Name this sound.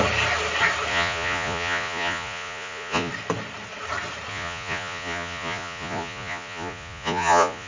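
frying food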